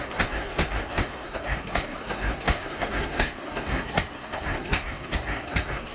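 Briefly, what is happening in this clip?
Single-cylinder hit-and-miss engine, a Nelson Bros. Little Jumbo from about 1920, pounding as it drives a wild rice processor.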